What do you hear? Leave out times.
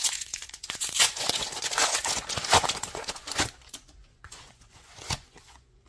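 Foil wrapper of a Pokémon card booster pack being torn open and crinkled.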